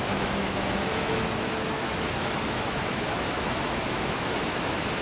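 Kjosfossen waterfall crashing down the rock face: a steady, dense rush of falling water at close range. A faint low held tone sits under it for the first two seconds or so.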